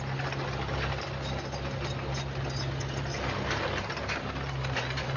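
Komatsu crawler bulldozer's diesel engine running steadily, with many small clicks and rattles over the low hum.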